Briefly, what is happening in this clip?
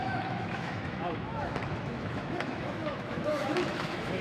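Ice hockey game ambience: background chatter and calls from spectators.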